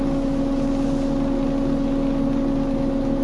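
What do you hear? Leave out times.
Scania L94UB city bus with a ZF Ecomat 2 automatic gearbox running steadily: a strong whine holds one pitch over the engine's rumble, with no rise or fall in speed.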